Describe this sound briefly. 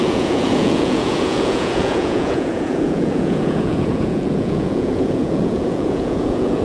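Ocean surf breaking and washing up the beach, a steady rushing noise with wind buffeting the microphone.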